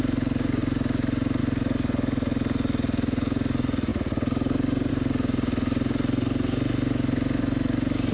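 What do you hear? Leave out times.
Dirt bike engine running steadily while the bike is ridden along a gravel trail, its pitch dipping briefly a couple of times as the rider eases off the throttle.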